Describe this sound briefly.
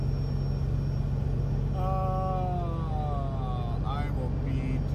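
Peterbilt's Caterpillar diesel engine running at a low, steady idle as the truck creeps forward in the lineup, heard from inside the cab.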